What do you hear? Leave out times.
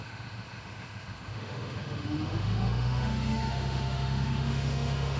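Heavy diesel engine of earthmoving machinery, running at low revs.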